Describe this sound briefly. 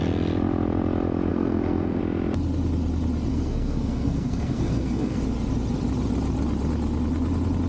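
Off-road vehicle engines running and revving across a series of cut-together clips.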